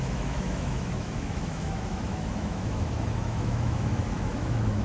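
Delivery step van driving along a road, heard from inside the cab with the side door open: a steady low engine hum under road and wind noise.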